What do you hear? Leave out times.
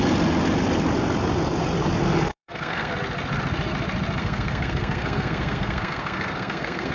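ALCo diesel locomotive engine chugging hard as the locomotive hauls a train past.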